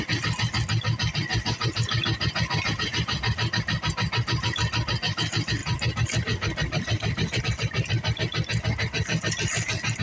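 Outrigger fishing boat's engine running steadily at low speed, with a fast, even beat of about six pulses a second.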